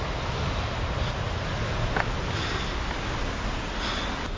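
Wind buffeting the microphone as a steady low rumble, with a few light clicks about two seconds in and near the end.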